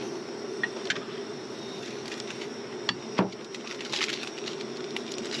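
Steady buzzing hum of a single-burner propane camp stove running under a kettle of water, with a few light clicks and taps as a drinking glass and a plastic bag are handled.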